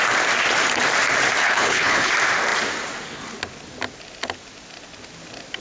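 Audience applause, loud for about three seconds, then dying away to a few single claps.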